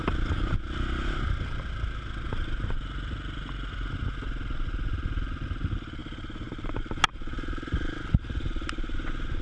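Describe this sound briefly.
Enduro motorcycle engine running under changing throttle while riding over rough, rutted dirt.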